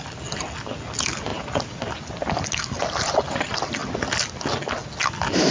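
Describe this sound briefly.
Close eating sounds.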